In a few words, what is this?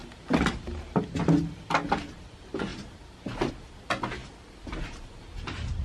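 footsteps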